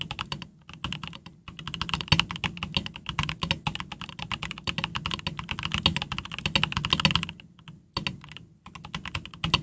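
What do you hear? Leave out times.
Custom mechanical keyboard, a Rama Works Koyu case with stock Boba U4T tactile switches and GMK Laser keycaps, being typed on in fast, dense runs of keystrokes.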